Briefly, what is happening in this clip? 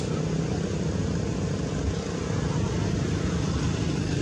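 A motor vehicle's engine hums steadily over a constant hiss.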